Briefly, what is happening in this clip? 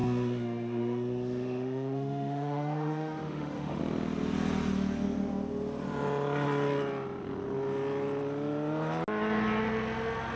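Motorcycle engines heard as riders take a tight hairpin bend, several passes joined by abrupt cuts. Each engine rises in pitch as the rider accelerates out of the curve.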